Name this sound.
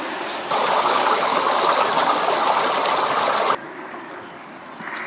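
flowing water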